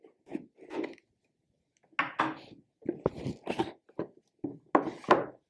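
A cardboard product box being opened and handled: a run of irregular rubbing and scraping sounds with a few light knocks, busiest through the middle.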